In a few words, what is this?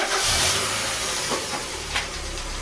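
car engine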